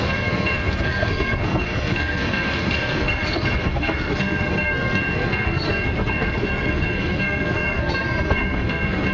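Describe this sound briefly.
Freight train of tank cars rolling past close by: a steady rumble of steel wheels on rail, with a steady high-pitched ringing tone held above it.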